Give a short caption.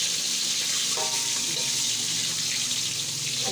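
Fish frying in hot oil in a wok: a steady sizzle.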